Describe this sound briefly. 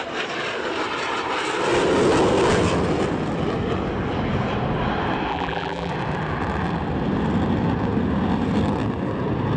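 F-16 fighter jet's engine noise as the jet flies banked, hard-turning manoeuvres overhead.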